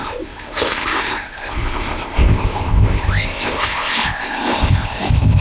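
Sea washing gently at the shore, with wind buffeting the microphone in low gusts that swell about two seconds in and again near the end. A couple of faint high chirps come through about halfway.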